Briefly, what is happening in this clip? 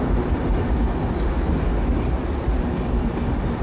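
PKP Intercity passenger coaches rolling past on the rails as the train comes into the station, a steady rumble of wheels on track.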